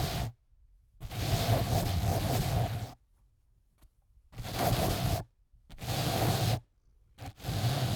Sound effects > Objects / House appliances
Cat brush brushing sofa - MS RAW
Recorded 2025 05 14 for Dare 2025-08 on the theme of friction specifically on fabrics. When my room-mate cleaned the couch from all the cat hair, by using the cat brush, I figured it might be a first recording of such an event, so I remade it. The couch's cover is a thick and tight fabric, the brush is plastic with metal brushes. I clamped my zoom h2n on the brush pointing towards it. Set in MS raw mode. So left is mid, right is side. To be converted to regular stereo or mono. It drew the cat's attention, wanting to be brushed, so you might hear her purring and bumping into the setup.
brush, brushing, cat-brush, Dare2025-08, fabric, Friction, H2n, MS, MS-RAW, RAW